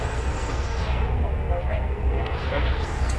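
Steady low roar of a glassblowing hot shop's gas burners and ventilation, with a fainter hiss above it.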